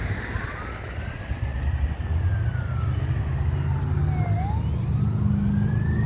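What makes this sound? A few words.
siren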